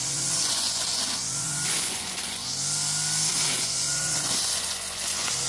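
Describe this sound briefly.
Petrol brush cutter's small engine running at high speed.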